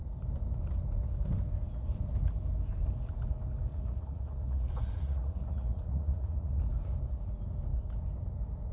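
Car climbing a steep, narrow road at low speed: a steady low rumble of engine and tyres, with a brief hiss about four and a half seconds in.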